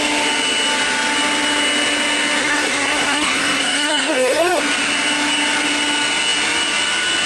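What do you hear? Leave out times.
Eureka Quick Up cordless stick vacuum running over carpet: a steady motor whine that holds level throughout.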